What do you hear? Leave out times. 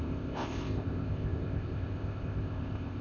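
HeatStar 50,000 BTU gas garage unit heater in its first start-up sequence, just before the burner lights.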